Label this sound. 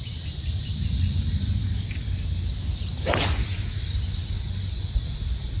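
golf club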